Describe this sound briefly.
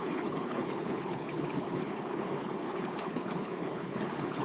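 Ride-on miniature railway train running along the track, heard from a passenger car: a steady rumble of wheels on rails, with scattered sharp clicks.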